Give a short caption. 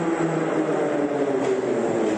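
Kyiv Metro train of the Soviet-built 81-717/714 series braking into the station.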